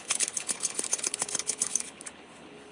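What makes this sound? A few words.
ratchet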